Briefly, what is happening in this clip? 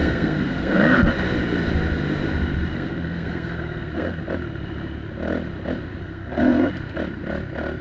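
Motocross dirt bike engine revving up and down as it is ridden hard over a rough dirt track, heard close from the handlebar-mounted camera, with sharp knocks from the bike over ruts and landings now and then.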